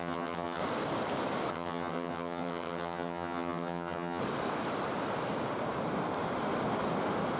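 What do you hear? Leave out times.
Sea waves washing and breaking over low rocks.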